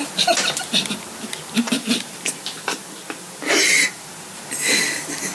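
Handling noise from a phone held while filming: scattered small clicks, knocks and rustles, with a loud breathy puff about three and a half seconds in and a softer one a little after.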